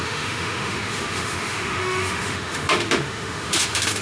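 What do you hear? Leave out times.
Clothes and a plastic laundry basket being handled while laundry is loaded into a top-loading washing machine.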